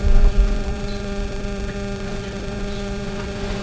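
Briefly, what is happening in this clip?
Steady electrical mains hum.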